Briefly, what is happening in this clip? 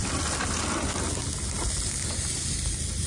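Chicken breasts sizzling on a wire grill over glowing charcoal, with metal tongs clicking against the grate a couple of times.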